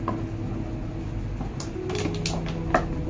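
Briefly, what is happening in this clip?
Handling noise from gear being taken out of a backpack and a plastic bag.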